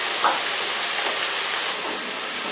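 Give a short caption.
Frozen chips deep-frying in oil at 180 °C in an electric fryer.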